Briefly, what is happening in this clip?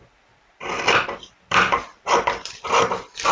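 Scissors cutting through a paper dress pattern, slashing along a drafted line.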